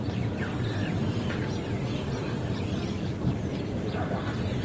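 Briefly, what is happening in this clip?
Outdoor park ambience: a steady background noise with birds chirping on and off.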